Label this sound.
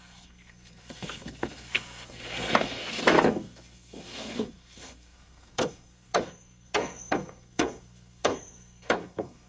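circular saw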